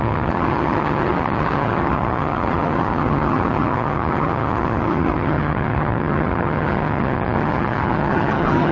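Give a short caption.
Boeing 747 freighter jet engines during crosswind landings. First a low wind rumble on the microphone under an approaching jet.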